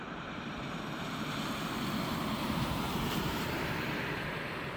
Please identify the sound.
Soundscapes > Urban
Car passing by 17
car, city, driving, tyres